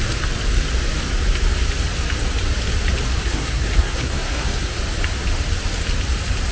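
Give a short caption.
Steady outdoor ambience: an even hiss with scattered faint ticks and a low, uneven rumble beneath.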